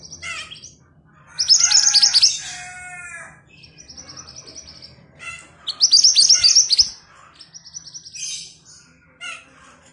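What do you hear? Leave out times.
A caged songbird singing in repeated phrases.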